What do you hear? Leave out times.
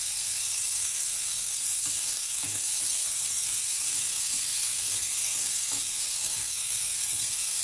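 Chopped vegetables sizzling in butter and oil in a frying pan, a steady high hiss, with a wooden spatula stirring through them now and then.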